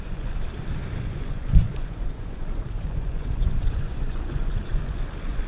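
Steady rush of flowing river water with wind buffeting the microphone, and one short low thump about one and a half seconds in.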